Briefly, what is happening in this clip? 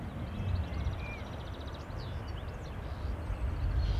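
Wind buffeting the microphone: a low rumble that swells and eases.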